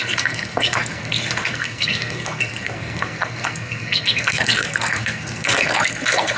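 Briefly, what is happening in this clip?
Five-day-old ducklings peeping in many short, scattered calls while they paddle and splash in shallow water.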